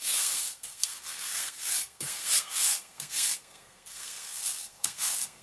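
Trowel scraping and spreading a stiff, not-too-wet mortar mix across a subfloor, in about six or seven short strokes.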